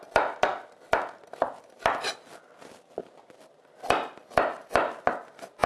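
Chef's knife slicing a carrot into rounds on a wooden cutting board: even knocks of the blade on the board, about two and a half a second, stopping for about a second and a half midway and then resuming.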